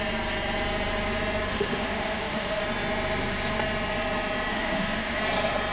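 Steady electrical hum with a faint whine above it, and a single click about four seconds in.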